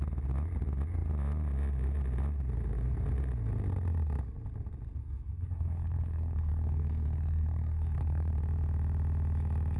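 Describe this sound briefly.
Snowmobile engine running hard under load.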